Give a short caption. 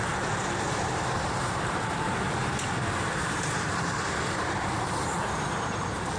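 Steady road traffic noise on a busy city street: a constant rumble of passing motor vehicles.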